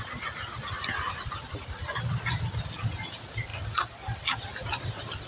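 Insects, crickets or cicadas, buzzing in a steady, high, even drone. A sharp crunch about three and a half seconds in comes as a raw green pod is bitten, and a cluster of clicks follows near the end.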